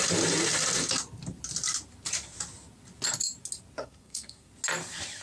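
Industrial sewing machine stitching fast for about a second and a half, then stopping. Scattered clicks and fabric rustling follow as the cloth is pulled out from under the presser foot and handled.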